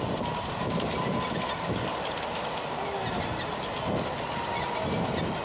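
Ride-on miniature H5 series Shinkansen train running on its small ground-level track, its wheels giving off irregular clicks and clacks over the rails.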